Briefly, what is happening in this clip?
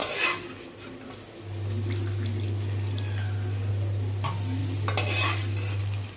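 A steel slotted spoon scrapes and clatters against steel pots as boiled potato cubes are scooped from their water and tipped into a kadai.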